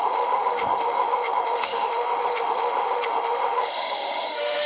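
Small electric motor in a Huina 1575 RC truck whirring steadily, stopping about four seconds in.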